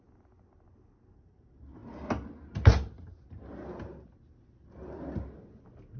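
A drawer being slid open and shut by hand: a scraping slide, then a sharp knock, the loudest sound, about two and a half seconds in, followed by two more sliding strokes.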